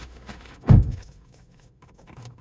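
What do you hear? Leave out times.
Keys jangling and rattling while getting into a Fiat 500C, with scattered clicks and knocks.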